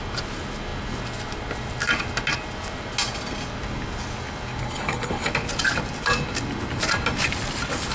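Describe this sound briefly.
Small metal parts of an antique electric fire bell's mechanism clicking and clinking as it is taken apart by hand and with a screwdriver, with scattered taps and knocks.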